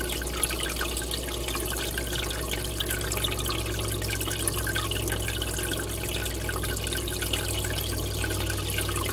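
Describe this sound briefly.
Steady bubbling and rushing of water from an aquarium's air bubble column rising and breaking at the surface, with a low steady hum underneath.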